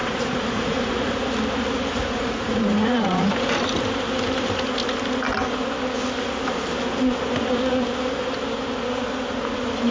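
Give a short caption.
Honey bees buzzing in a steady hum around an open horizontal hive.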